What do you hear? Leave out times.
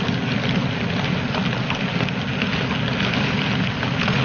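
Model railway goods wagons rolling past on the track.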